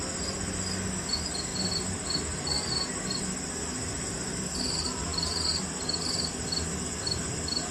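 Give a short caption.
Steady high-pitched insect chorus.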